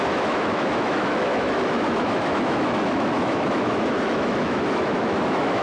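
Coal train hauled by C&O 614, a 4-8-4 steam locomotive, passing close at high speed: a steady, loud rushing roar of the cars rolling by on the rails.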